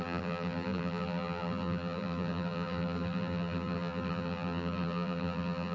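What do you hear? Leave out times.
Tracked excavator's diesel engine idling steadily.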